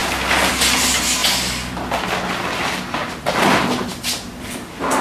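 Traper folding fishing chair being handled: its fabric rustling and its metal frame shifting, with a sharp louder knock about three and a half seconds in and a smaller one near the end.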